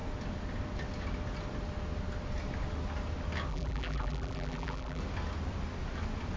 berlin, mittelbuschweg: fahnenmasten - the city, the country & me: flagstaffs
wind-whipped ropes of flagstaffs
the city, the country & me: july 20, 2013